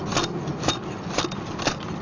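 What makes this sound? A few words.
hole cutter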